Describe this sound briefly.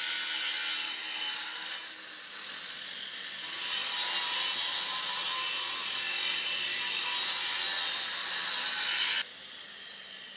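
Milwaukee angle grinder grinding steel, a loud continuous grinding with two brief easings.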